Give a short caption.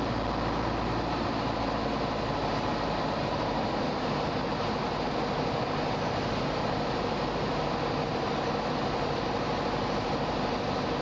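Single-engine propeller airplane's engine and propeller running steadily, heard from inside the cockpit on final approach to landing, with the engine note shifting a few times as power is adjusted.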